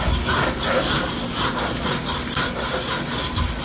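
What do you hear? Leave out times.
Wooden rolling pin rolling back and forth over floured puff pastry dough on a wooden board: a faint, repeated rubbing.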